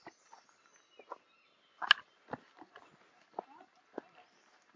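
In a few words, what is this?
footsteps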